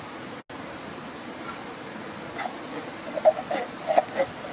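Baked beans being spooned into a hot steel frying pan on a wood-burning firebox stove: a scatter of short wet plops, clicks and scrapes of the utensil against the pan over a steady low hiss.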